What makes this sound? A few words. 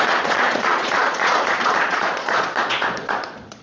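applause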